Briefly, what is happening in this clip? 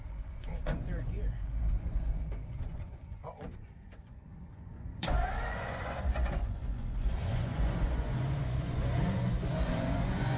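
A 1948 Ford truck's engine running under way, heard from inside the cab as a steady low rumble mixed with road noise.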